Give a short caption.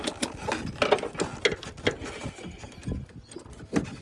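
Irregular clicks, knocks and rattles of metal and plastic parts in a car engine bay as a Ford Explorer's A/C accumulator tank is handled and wiggled loose by hand.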